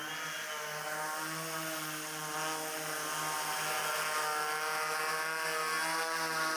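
Six-rotor hexacopter with U7 motors and 18-inch propellers flying overhead: a steady multi-tone propeller hum that grows louder through the middle and eases slightly near the end.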